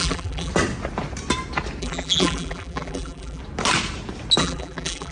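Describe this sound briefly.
Badminton rackets striking a shuttlecock in a doubles rally.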